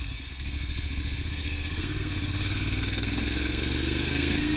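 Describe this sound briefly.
Ducati Monster 795's air-cooled L-twin engine heard from the rider's seat, pulling through the gears.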